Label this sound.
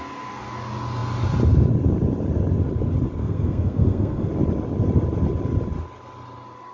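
blower fan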